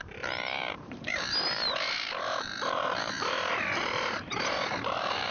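Silver gulls calling over and over, several birds at once, short calls following one another about twice a second.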